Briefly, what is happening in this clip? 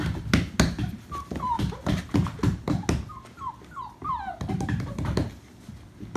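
Puppies play-fighting: scuffling and repeated taps and knocks of paws and claws on a hardwood floor.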